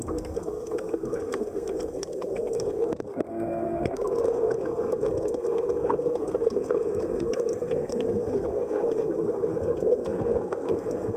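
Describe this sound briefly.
Underwater sound picked up by a submerged camera: a steady muffled rush of water with many faint crackling clicks.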